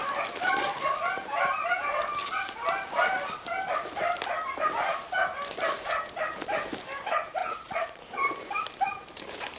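A pack of beagles baying on a rabbit's track: several hound voices overlapping in a steady stream of short calls.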